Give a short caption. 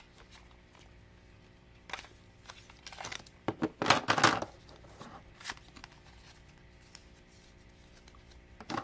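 Plastic Kamen Rider Dragon Knight Thrust Advent Deck toy being handled and worked open, with a card slid into it.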